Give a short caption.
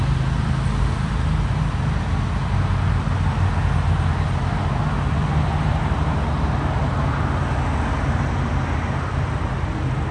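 Steady engine and road noise of a car, a low hum with a broad rush over it.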